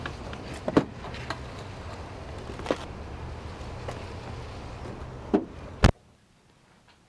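Skateboards being set down into a car trunk: a string of sharp knocks and clunks of decks and wheels over a steady low rumble, ending with one loud thump about six seconds in.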